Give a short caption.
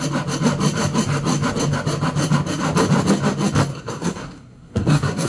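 Hand rasp filing the corners off a roughly cut briar wood pipe block clamped in a vise: a continuous run of rough rasping strokes on the wood.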